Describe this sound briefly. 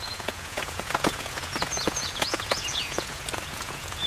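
Steady rain falling, a dense pattering of drops.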